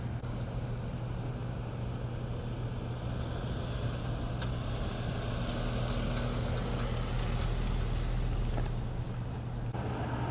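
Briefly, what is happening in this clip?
Street traffic ambience: a steady low hum.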